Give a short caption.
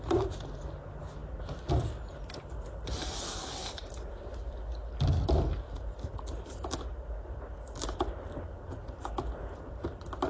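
A squeegee and fingers working wet paint protection film over a car's side-mirror cap: a long, irregular run of small clicks, taps and crinkles from the film and card.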